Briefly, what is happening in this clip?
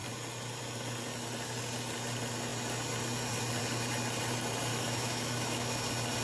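Power drill motor spinning a screw in its chuck while sandpaper is held against the screw head, with a steady hiss of sanding.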